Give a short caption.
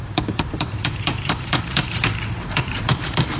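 Sharp knocks from hand work on a house's gable: a couple of single knocks.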